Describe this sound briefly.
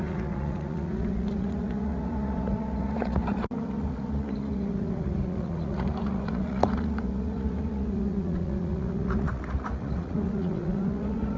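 Small electric motor of a toy excavator whining steadily.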